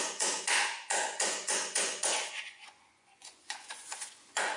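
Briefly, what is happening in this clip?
Hammer tapping a punch to drive out the dowel pins that hold the selector shaft in a GM 5L40E automatic transmission case.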